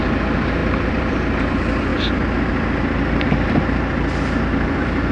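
Steady low hum of a Peugeot car's engine idling in city traffic, heard from inside the cabin, with the muffled noise of traffic outside and a couple of faint ticks partway through.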